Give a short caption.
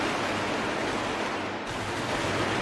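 Electric arc furnace melting steel: a loud, irregular crackling roar.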